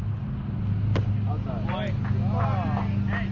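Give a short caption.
Youth baseball game sounds: distant shouting voices of players and spectators.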